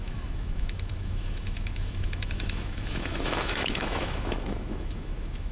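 A bicycle riding past close by over packed snow: the tyre crunch swells to a peak about three and a half seconds in with a sharp click, then fades. Light clicks are heard before it.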